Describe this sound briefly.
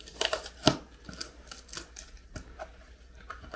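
Small cardboard gift box being opened by hand: irregular scraping and sharp clicks of the card flaps and lid.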